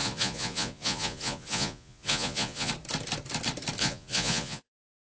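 Typewriter typing: a fast, uneven run of key strikes with a short break a little past one and a half seconds in, stopping abruptly about four and a half seconds in.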